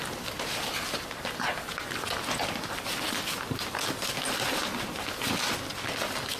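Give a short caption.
Newspaper spread on the floor rustling and crinkling under scrabbling paws as animals play-scuffle on it, with irregular sharp taps and scratches.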